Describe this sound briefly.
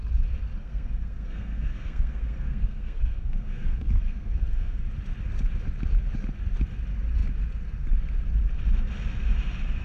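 Alpine coaster sled running fast down its steel rail track: a steady low rumble of the wheels on the rails, with wind buffeting the microphone and a few sharp knocks along the way.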